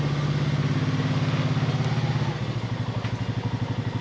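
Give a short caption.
A 2013 Honda Foreman Rubicon ATV's single-cylinder engine, warmed up, running steadily.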